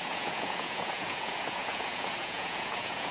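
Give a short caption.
Heavy rain falling steadily on a road.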